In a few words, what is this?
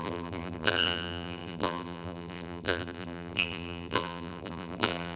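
pickleball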